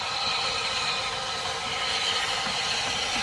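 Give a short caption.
Replica two-foot-gauge steam tank engine, Southern 762 'Lyn', running past with its four coaches.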